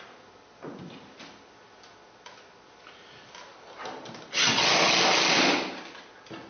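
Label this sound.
cordless drill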